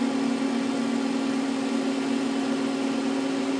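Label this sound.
CNC lathe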